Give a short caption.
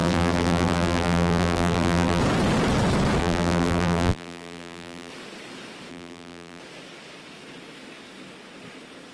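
Road and traffic noise on wet streets, heard from a moving car.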